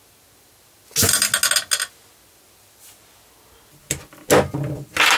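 Small hard plastic clicks and rattling as a Lego Power Functions battery box and its stud-type cable connector are handled and unplugged. A dense clatter lasts about a second, then a few sharper clicks and scrapes follow near the end.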